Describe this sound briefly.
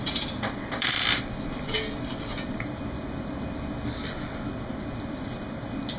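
Light metallic clinks and taps from handling the metal RF shield and cable connectors of an opened LCD monitor.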